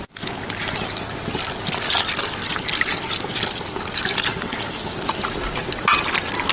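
Water poured from a plastic jug into a steel bowl of peeled pulla vegetables, then hands sloshing and rubbing the vegetables in the water to wash them. One sharp click about six seconds in.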